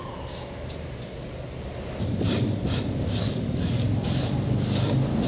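A cotton rag rubbed back and forth along the edge of an MDF board, about two to three strokes a second, dampening the edge before instant glue goes on. A steady low hum comes in underneath about two and a half seconds in.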